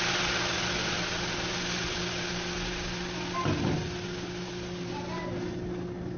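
Water poured from a kettle into a hot pot of rice and carrots, sizzling loudly as it hits the pan; the sizzle starts suddenly and slowly dies down. A brief knock comes a little under four seconds in, as stirring with a wooden spoon begins.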